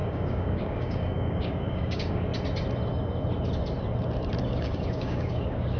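Small birds chirping in quick short notes, thickest in the middle of the stretch, over a steady low outdoor rumble and a thin steady high whine.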